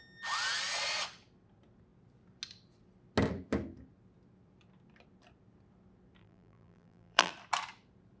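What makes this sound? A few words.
drill driver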